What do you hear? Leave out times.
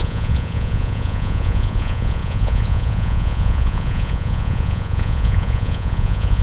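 Steady trickle of water running into a small pond.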